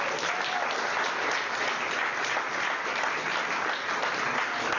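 Club audience applauding, a steady patter of many hands clapping, with a voice or two cheering near the start.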